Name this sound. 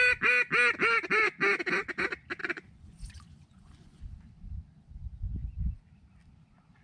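duck call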